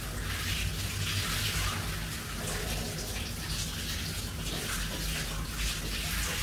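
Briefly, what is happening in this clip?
Shower running: a steady spray of water splashing onto a person and the tiles and glass of a shower cubicle.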